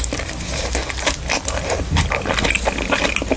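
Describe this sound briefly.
Close-miked chewing of a mouthful of fresh leafy salad greens dressed with cream sauce: crisp, crunchy leaf snaps with wet mouth sounds.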